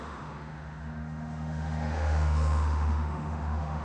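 A motor vehicle's engine running with a steady low rumble, swelling louder about halfway through.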